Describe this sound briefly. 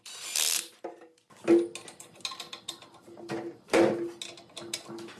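Hand tools working on metal engine parts. Scattered light clicks and knocks come first.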